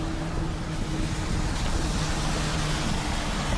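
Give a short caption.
Steady rushing noise of wind on the microphone and falling rain while riding a mountain bike in the rain, with a faint low steady hum underneath.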